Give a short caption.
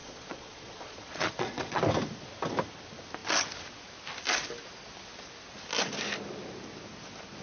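Irregular knocks, clicks and rattles of camping gear being handled and stowed in the rear drawers and cargo area of a four-wheel drive.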